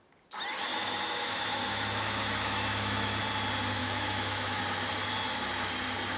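DeWalt cordless drill with a Milwaukee cobalt Red Helix bit drilling through a hardened steel cab panel. It starts about half a second in and runs at a steady speed.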